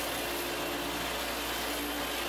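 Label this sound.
floor sander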